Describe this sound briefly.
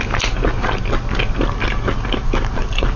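Close-miked wet chewing and biting as pieces of spicy seafood in chili oil are pulled apart by hand and eaten.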